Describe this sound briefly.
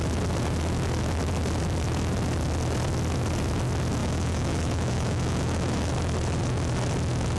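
A 1981 Great Lakes biplane's engine and propeller running steadily in cruise flight, a loud, unchanging low drone. Heavy wind rushes over the exposed microphone in the slipstream.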